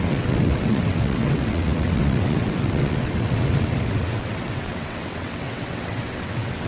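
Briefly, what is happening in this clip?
Heavy downpour: rain pouring onto leaves, shrubs and grass as a steady, even hiss.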